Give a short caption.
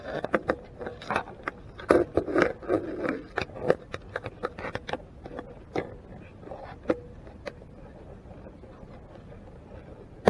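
Green shore crabs' claws and legs clicking and scraping against an underwater camera housing.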